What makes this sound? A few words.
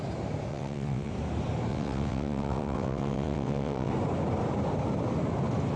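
wind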